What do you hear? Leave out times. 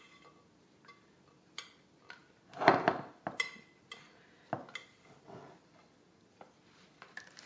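A glass mixing bowl knocking and clinking against a wooden cutting board as risen yeast dough is tipped out of it.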